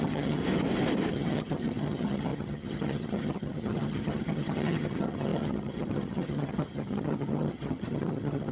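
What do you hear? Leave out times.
Steam train under way, heard from aboard: the SECR P class tank locomotive working ahead, with steady wheel and rail running noise.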